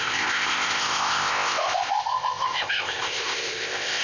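Honda Monkey mini bike's single-cylinder engine running close by at steady revs, with a short wavering high squeal about halfway through.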